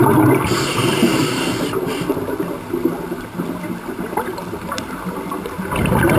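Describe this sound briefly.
A scuba diver's regulator underwater, breathing out.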